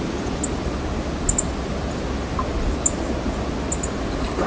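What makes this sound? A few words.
river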